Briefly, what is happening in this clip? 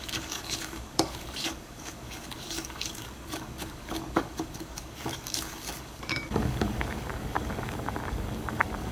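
A plastic measuring spoon tapping and scraping against a small glass bowl as dry spices are measured in and stirred: a run of light clicks and scrapes.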